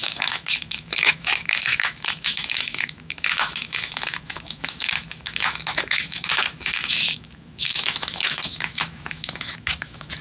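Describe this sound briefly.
Millennium Air chocolate bar's wrapper crinkled and rustled between fingers in irregular crackling bursts.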